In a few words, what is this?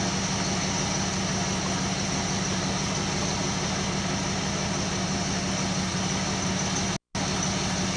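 vehicle engine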